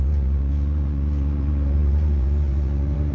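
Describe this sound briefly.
Interior sound of an ADL Enviro 400 diesel double-decker bus on the move, heard from the passenger saloon.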